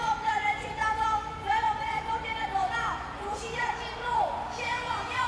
Ketagalan Boulevard, Occasions on Election-related Activities, Rode NT4+Zoom H4n
台北市 (Taipei City), 中華民國, 10 December 2011, 10:37